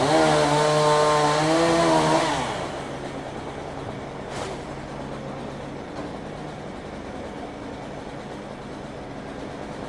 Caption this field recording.
Workers trimming a tree using a truck crane and a chainsaw. People talking in the background. Recorded with Zoom H2n (MS, on a tripod) from the rooftop of a nearby building.